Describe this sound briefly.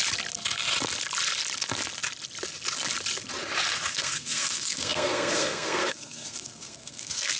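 Hands crumbling and squeezing wet lumps of black concrete in a tub of water: gritty crunching and crackling mixed with sloshing and squelching of the watery paste, in uneven spells.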